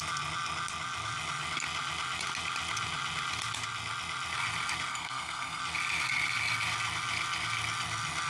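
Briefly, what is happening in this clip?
Plastic clicks and snaps as a battery is fitted into a battery-powered toy train engine's chassis.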